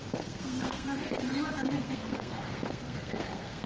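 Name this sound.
footsteps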